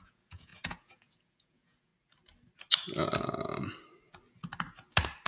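Computer keyboard typing: scattered single key presses, then a quick run of keystrokes near the end as a terminal command is typed.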